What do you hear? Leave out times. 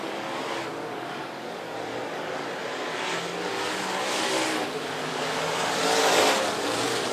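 Several dirt-track stock cars racing laps, their engines running hard together in an overlapping, rising and falling drone.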